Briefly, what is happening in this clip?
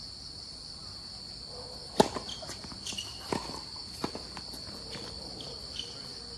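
Steady high-pitched chirring of night insects.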